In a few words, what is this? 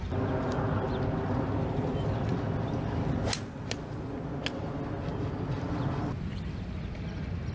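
golf club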